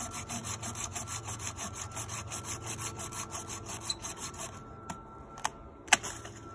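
Small folding trail saw cutting through a resin-rich fallen pine bough in quick back-and-forth strokes, stopping about four and a half seconds in. Three sharp cracks follow, the last the loudest, as the chunk of fatwood is worked free by hand.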